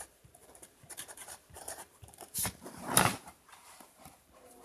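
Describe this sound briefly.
Pen scratching across paper in short, irregular strokes as words are handwritten.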